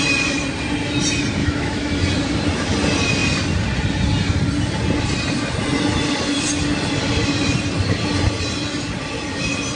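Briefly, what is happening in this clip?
Florida East Coast Railway intermodal freight cars rolling steadily past at speed: a continuous rumble of wheels on rail, with clacks over rail joints and a high squeal from the wheels.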